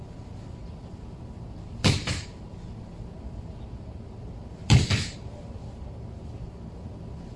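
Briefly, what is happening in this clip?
Gloved punches landing on a hanging rubber tyre used as a punching bag.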